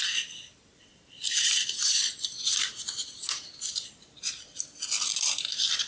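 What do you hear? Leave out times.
Origami paper being folded and creased by hand: bursts of crisp rustling and crinkling, with short pauses between folds.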